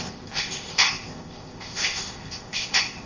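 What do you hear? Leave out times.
Snail shells clinking and clicking against a steel bowl and plates as several people pick the snails out and eat them by hand: a run of short, sharp taps.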